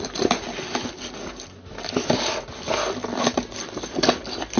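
Toy packaging being handled and opened by hand: plastic and paper crinkling and rustling with irregular clicks and taps, loudest near the end.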